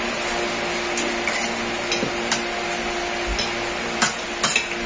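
Metal spoon scraping and clinking against a ceramic plate: a few light clicks at first, then a quicker run of sharper clinks in the second half, over a steady hiss and hum.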